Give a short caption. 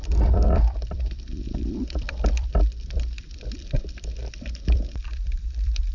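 Muffled underwater sound from a waterproofed camera: a low rumble of water moving against it, with scattered clicks and knocks.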